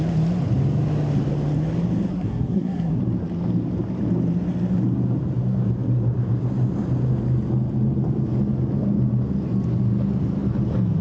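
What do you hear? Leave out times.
Motorboat engine running, its pitch rising and falling as the throttle changes.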